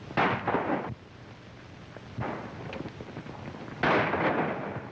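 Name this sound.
gunshot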